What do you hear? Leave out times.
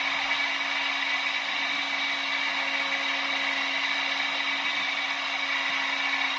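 Countertop blender blending a fruit-and-vegetable smoothie: the motor starts at once, runs steadily at one speed.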